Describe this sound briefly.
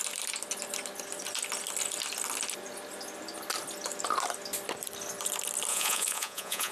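A fork stirring and scraping wet mashed-banana pancake batter in a glass Pyrex measuring jug, in wet clinking, scraping spells that come and go over a steady low hum.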